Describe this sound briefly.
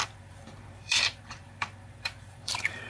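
Sharp clicks and taps of small hard plastic craft supplies, such as ink pads and a blending tool, being handled on a work table. There are about three distinct clicks.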